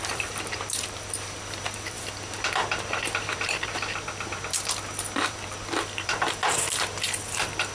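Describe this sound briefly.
A person eating: a metal fork scraping and tapping on a china plate of rice and vegetables, with chewing, heard as quiet, irregular clicks and crunches.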